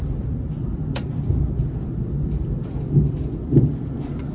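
Loud, steady low rumble of outdoor background noise, with a sharp click about a second in and a few softer bumps later.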